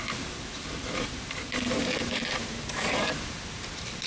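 Several short scraping and rubbing strokes from gloved hand work on a resin-wet fiberglass layup, the longest run of them about two seconds in.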